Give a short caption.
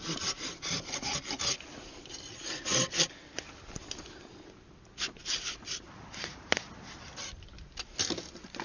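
A saw blade scraping and rasping along the bark of a birch log, scoring it to peel it off.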